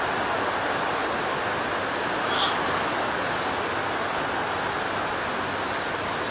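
Steady soft wash of the sea, with a bird giving a run of short, high chirping calls, one a little louder about two and a half seconds in.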